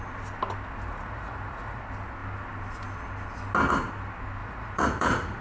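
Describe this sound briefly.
Scattered knocks and clinks of kitchen utensils against a large stainless steel cooking pot: single taps early on.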